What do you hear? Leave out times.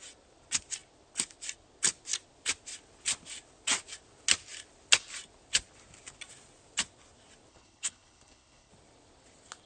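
Steel shovel blade jabbing and cutting into sandy soil while digging a pit.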